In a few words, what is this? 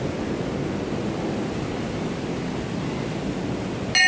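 temple bell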